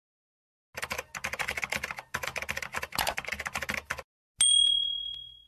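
Rapid keyboard typing clicks for about three seconds, with one louder keystroke among them. Then a single bright bell-like ding rings out and fades over about a second.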